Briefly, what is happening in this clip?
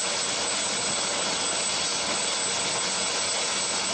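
AgustaWestland AW139 helicopter running on the helideck with rotors turning: a steady turbine whine with a high, constant tone over a hiss, unchanging throughout.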